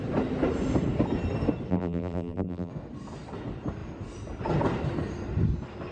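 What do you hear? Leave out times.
JR East 205 series 3100-subseries electric trains on the rails.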